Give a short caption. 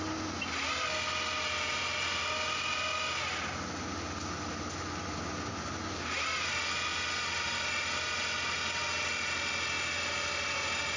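Bauer BG 25 rotary bored-pile drilling rig running: a steady diesel engine hum under a loud, high hydraulic whine.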